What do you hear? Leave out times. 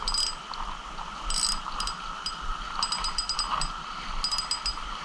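Spinning reel being cranked to retrieve line, with light, irregular metallic clicks and ticks, some in quick clusters.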